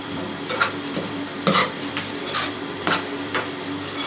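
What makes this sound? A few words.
fork in bowl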